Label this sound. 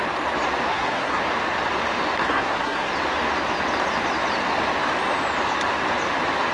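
forest ambience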